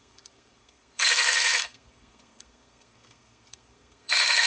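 Harbor Freight Earthquake XT 12-volt cordless 3/8-inch ratchet spinning up in two short bursts with a high whir, about three seconds apart, with faint clicks from the trigger in between. The motor starts only once the variable-speed trigger is pushed past its dead spot.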